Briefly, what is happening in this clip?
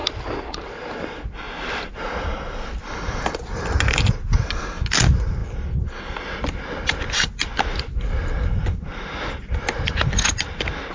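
Sharp knocks and crunches picked up by a camera mounted on a shotgun as it is carried across snow.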